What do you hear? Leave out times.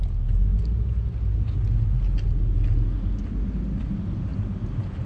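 Loud, uneven low rumble with faint footsteps on wet paving.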